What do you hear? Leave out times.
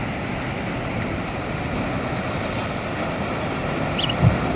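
Rough sea surging and breaking against the concrete blocks of a harbour breakwater, a steady wash that grows louder.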